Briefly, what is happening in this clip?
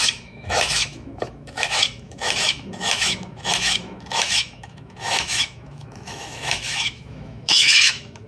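Small paring knife slicing through a red onion on a ceramic plate.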